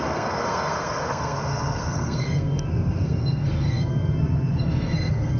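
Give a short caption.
A velomobile passing fast, its tyres and the air around the shell making a rushing noise that swells and fades.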